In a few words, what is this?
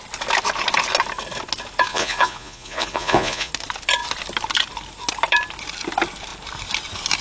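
handling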